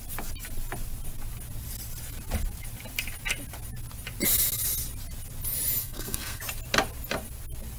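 Scattered light clicks and taps of hand tools and small metal engine parts being handled, with a brief hiss just under halfway through, over a steady low hum.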